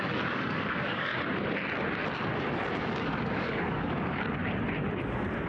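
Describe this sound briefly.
Steady jet-engine roar of two fighter jets, an F-15 and a Eurofighter Typhoon, flying past in a display.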